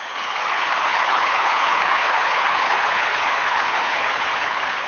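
Crowd applause, swelling in over about a second and then holding steady.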